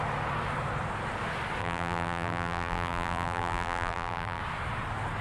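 Freeway traffic streaming past close by: a steady rush of tyres on the road with a low engine hum underneath.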